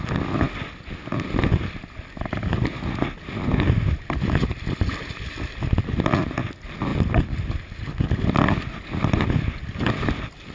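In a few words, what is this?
kayak paddling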